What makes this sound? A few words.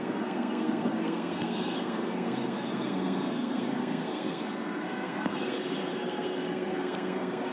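traffic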